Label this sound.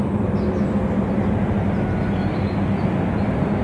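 outdoor ambience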